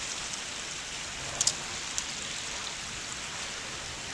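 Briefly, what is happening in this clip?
Shallow creek water running over stones, a steady hiss.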